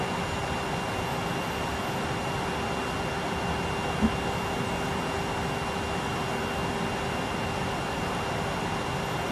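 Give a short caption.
Numatic Henry canister vacuum cleaner running steadily.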